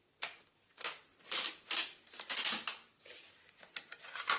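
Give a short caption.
Irregular plastic clicks, snaps and rustling as a handheld car vacuum cleaner's parts are handled and fitted together; the cleaner's motor is not running.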